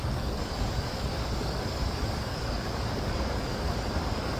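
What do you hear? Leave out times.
Steady rushing of water, as at a water park's pools and slides.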